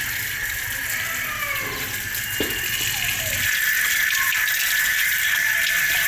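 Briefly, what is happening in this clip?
Water running from a tap onto carrots and into a steel bowl as they are rinsed by hand.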